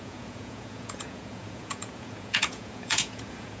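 A few scattered computer keyboard keystrokes: sharp single clicks spread about a second apart, the loudest near the end, over a faint low hum.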